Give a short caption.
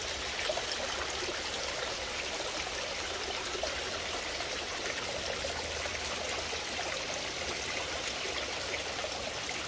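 Water from a tiered garden fountain splashing and trickling steadily into a koi pond, with small scattered drips and splashes.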